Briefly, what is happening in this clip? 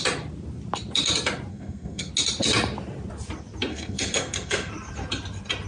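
Irregular sharp clicks and taps of metal parts and hand tools being handled during workshop restoration work.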